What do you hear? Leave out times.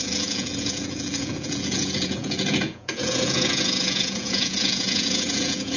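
A turning gouge cutting into a spinning walnut log on a wood lathe: a continuous scraping, rasping cut as the log is rough-turned round.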